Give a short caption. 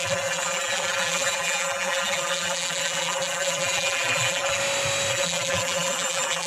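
Bissell CrossWave wet/dry vacuum running with a steady high motor whine as its brush roll scrubs and sucks up a wet mess of melted ice cream on tile.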